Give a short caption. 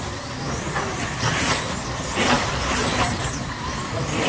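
Slot-car racing trucks' small electric motors whining as they race around a multi-lane track.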